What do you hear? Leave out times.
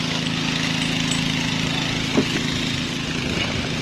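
A motor running steadily, a continuous low hum.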